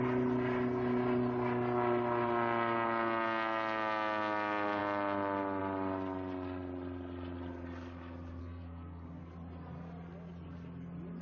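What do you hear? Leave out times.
Single-engine propeller aerobatic airplane flying overhead.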